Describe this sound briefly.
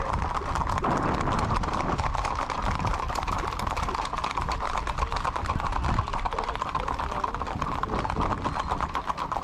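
Many horses' hooves clip-clopping on asphalt in a rapid, dense, continuous patter.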